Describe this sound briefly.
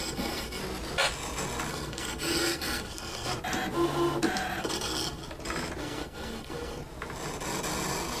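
A Brother ScanNCut cutting machine runs steadily as it cuts chipboard. Its motors whir in shifting short tones as the blade carriage travels side to side and the rollers move the mat back and forth.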